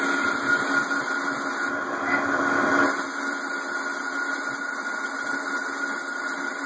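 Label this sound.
CNC lathe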